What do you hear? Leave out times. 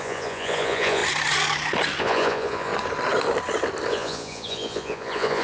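Small electric RC monster truck, an MJX Hyper Go H16E with a 390 brushed motor, driving over dirt and gravel: tyres crunching and a thin steady motor whine, rising and falling as it moves.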